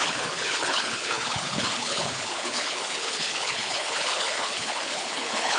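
Steady rush of a waterfall pouring into a pool, with splashing from polar bears swimming through the water, a little louder near the end.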